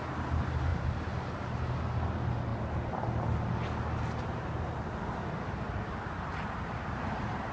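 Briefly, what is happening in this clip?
Steady street ambience: a low, continuous rumble of road traffic, with a few faint ticks.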